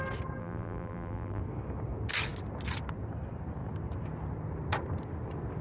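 Dry branches snapping as they are broken by hand for firewood: a loud crack about two seconds in, a fainter one just after, and another near the end, over a steady low rumble.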